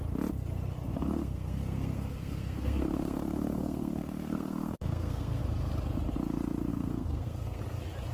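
Dirt bike engine running at speed, its note rising and falling as the throttle opens and closes. The sound cuts out for an instant about four and a half seconds in.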